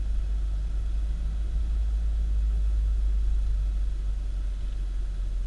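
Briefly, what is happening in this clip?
Steady low rumble of a car being driven, with a faint engine hum above it.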